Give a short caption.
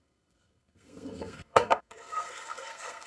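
A metal spoon clinks and scrapes against a metal muffin tin and its paper cups as diced mango is spooned in, with many sharp clicks. After a pause, a whisk beats a thin milk-and-egg mixture in a saucepan.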